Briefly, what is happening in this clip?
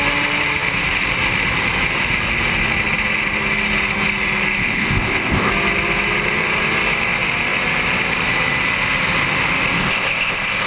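Onboard sound of a 2007 Honda CBR600RR's inline-four engine at racing speed. The engine note climbs under acceleration and drops back for the corners several times, under a constant rush of wind.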